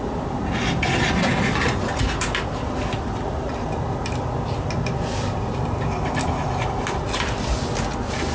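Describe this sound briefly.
Masking tape being peeled off a painted plastic model hull: soft crinkling rustles and light clicks of tweezers against the plastic, in irregular short bursts.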